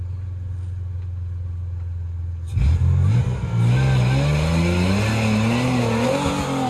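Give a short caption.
Toyota pickup engine idling steadily.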